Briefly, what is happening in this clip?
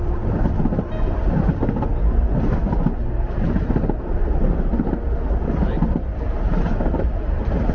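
Isle of Man Railway narrow-gauge steam train running, heard from inside a carriage with the window open: a loud, steady rumble of the coaches on the rails.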